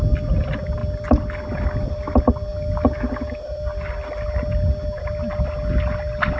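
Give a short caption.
Hands splashing and sloshing through shallow muddy water while groping for fish.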